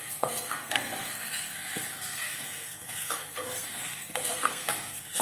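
Coriander seeds, lentils, black pepper and dried red chillies sizzling in a little sesame oil in a kadai while a spatula stirs them. The sizzle is steady, and irregular scraping strokes of the spatula against the pan run through it.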